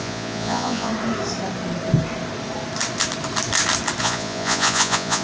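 Plastic layers of an MF3RS stickerless 3x3 speedcube clicking as it is turned fast during a solve, in quick runs of clacks that are densest over the last three seconds. One dull thump about two seconds in.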